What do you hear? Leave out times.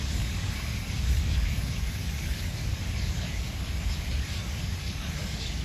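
Outdoor ambience.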